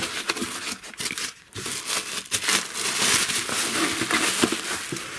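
Plastic bubble wrap crinkling and crackling as hands grip and pull it open. There is a brief lull about one and a half seconds in, then it gets louder and busier.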